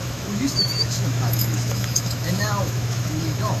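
A dog whimpering over distant voices and a steady low hum.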